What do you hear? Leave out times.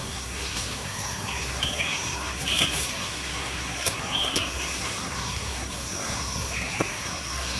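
Outdoor ambience.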